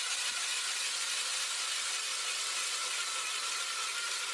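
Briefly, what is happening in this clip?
ION 40V lithium-battery electric ice auger boring through about 18 inches of lake ice: a steady electric motor whine over the scrape of the blade in the ice.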